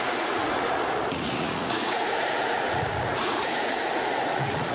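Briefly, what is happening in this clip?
Squash rally: a string of sharp thuds as the ball strikes the racquets and the court walls, with short high squeaks of shoes on the court floor.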